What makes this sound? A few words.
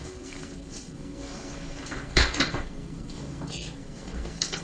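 knock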